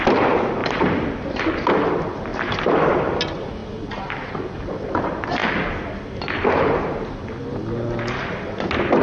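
Russian pyramid billiard balls being struck by cues and knocking together and off the cushions: a series of about a dozen sharp clacks, each with a short echo, including a quick cluster near the end.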